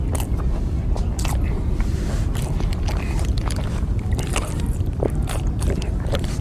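A person biting and chewing fried street-food snacks close to a clip-on microphone, with sharp crunches and clicks scattered throughout.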